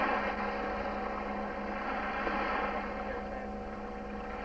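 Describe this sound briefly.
Distant motorboat outboard engine droning steadily as the boat speeds across open water, over a constant low electrical hum.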